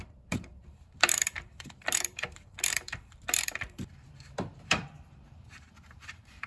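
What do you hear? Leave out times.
Socket ratchet clicking in short repeated strokes as it unscrews an old PCV valve with a 22 mm deep socket.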